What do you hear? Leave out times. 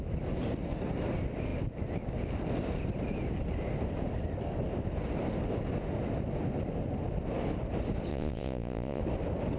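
Steady rushing wind on a body-worn action camera's microphone, mixed with the continuous scrape and rumble of skis running over groomed snow on a downhill run.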